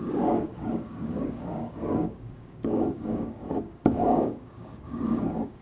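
Marker drawing on a whiteboard: a run of separate rubbing strokes, some longer and some shorter, with short pauses between them.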